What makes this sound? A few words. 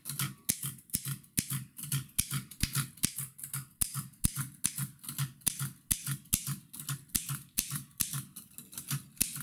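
typewriter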